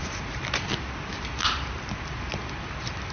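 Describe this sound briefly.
Black Labrador puppy gnawing a dried cow ear: scattered sharp crunches and clicks of teeth on the chew.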